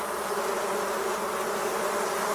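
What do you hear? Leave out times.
Honey bees buzzing on the comb: a steady hum of many bees.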